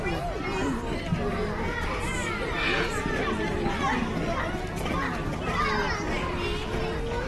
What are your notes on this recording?
A sunny day in a busy town centre play area.